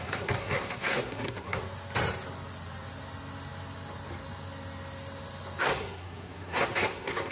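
Komatsu hydraulic excavator with its diesel engine running steadily while its arm works in brush, broken by several sharp cracks and knocks; the loudest comes about six seconds in, with a quick cluster about a second later.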